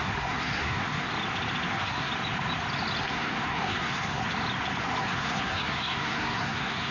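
Steady outdoor hiss with faint, high bird chirps repeating about twice a second.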